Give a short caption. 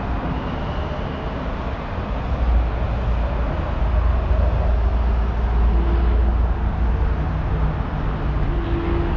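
Low steady rumble of passing vehicles.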